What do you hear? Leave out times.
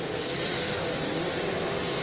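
CNC machining center milling aluminum.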